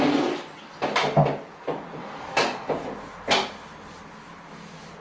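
Several sharp clacks and knocks, then a damp sponge wiping softly over freshly grouted wall tile. The grout is being washed off while it is still wet, before it hardens.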